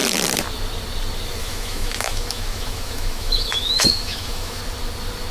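A strip of tape ripped off the roll in one quick pull at the start, followed by a few light clicks and taps as it is pressed onto the wooden swarm box. A brief high chirp sounds near the middle.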